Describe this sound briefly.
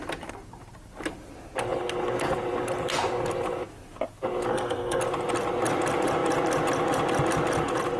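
Electric sewing machine stitching through layers of fabric. First come a few scattered clicks and rustles as the fabric is set under the foot.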